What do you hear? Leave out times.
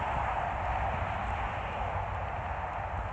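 Steady outdoor background noise.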